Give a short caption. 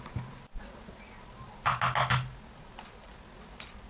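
Hard-boiled egg being cracked and peeled by hand: scattered small crackles and clicks of eggshell, with a few louder knocks.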